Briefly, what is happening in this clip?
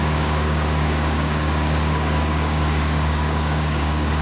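A pontoon boat's motor running steadily under way, with water rushing past.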